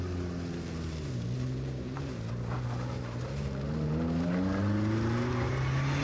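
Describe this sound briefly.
Subaru Sambar kei truck's small engine revving hard under acceleration. Its pitch climbs and drops back several times as it is driven through the gears.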